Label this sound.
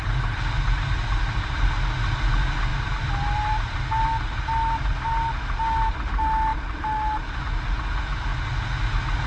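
variometer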